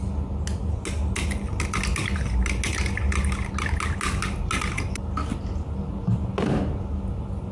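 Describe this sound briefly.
Metal stirring rod clicking and rattling against the inside of a large plastic water bottle as fertilizer is stirred into the water: a quick, irregular run of small ticks.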